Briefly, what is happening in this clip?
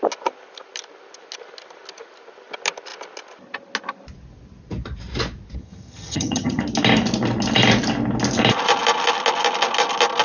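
Handling a wooden nesting doll.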